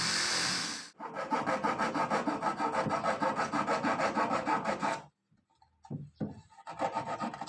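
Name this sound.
hacksaw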